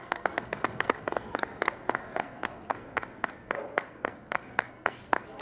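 A few spectators clapping in a steady rhythm, about four claps a second, stopping shortly before the end.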